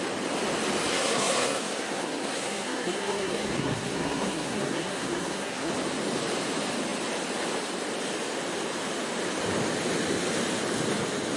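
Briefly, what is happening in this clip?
Sea waves breaking over and around a rocky outcrop.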